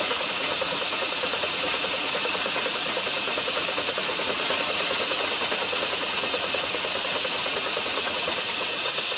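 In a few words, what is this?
lathe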